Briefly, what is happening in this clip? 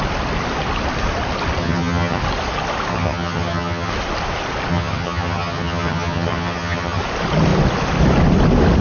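Steady rain with thunder.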